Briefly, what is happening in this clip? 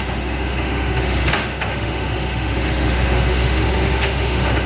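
Hitachi Zaxis 110MF excavator's diesel engine running steadily under load while the hydraulics work the boom and bucket, with a few sharp knocks spread through.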